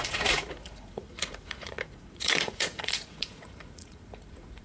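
Plastic snack wrappers crinkling and rustling as they are handled on a table: a few light crackles at the start, a short burst of sharper crackles about two and a half seconds in, then quiet.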